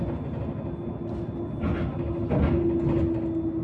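Electric bus cabin noise while riding: a steady electric drive whine over road rumble, with a loud thump about two and a half seconds in.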